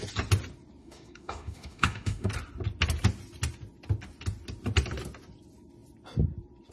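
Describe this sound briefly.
A puppy's claws and paws clicking and scratching against a refrigerator's plastic freezer drawer and the tile floor as it paws at the drawer. The sound is a run of quick light taps in short bursts.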